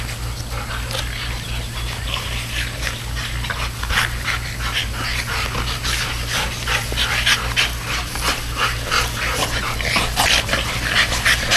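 Several excited dogs panting, with quick, uneven breaths that grow louder near the end, over a steady low hum.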